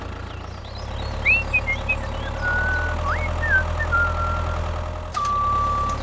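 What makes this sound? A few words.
tractor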